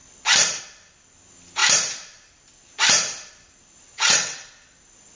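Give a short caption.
Cyma CM.030 electric airsoft Glock 18C firing 6mm BBs into a chronograph.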